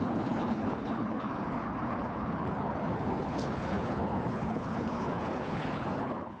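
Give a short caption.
Tram running on rails.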